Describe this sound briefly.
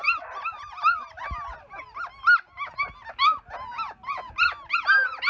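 A litter of young puppies whining and yelping.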